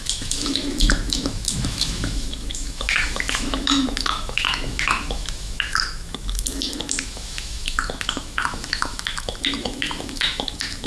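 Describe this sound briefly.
Close-up wet mouth sounds.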